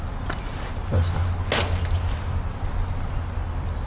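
A lettuce fired from an improvised lettuce cannon hitting with one sharp smack a little under halfway through, over a low steady hum.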